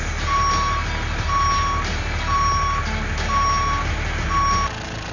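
Vehicle reversing alarm beeping six times, about once a second, over a steady low engine rumble. It stops a little past four and a half seconds in.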